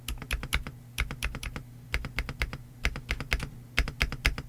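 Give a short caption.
Typing on a CIY GAS67 mechanical keyboard with Outemu Lanny switches and Keytok KDA-profile PBT keycaps, its case dampened with Tempest, PET and PE foam. Runs of fast keystrokes are broken by short pauses.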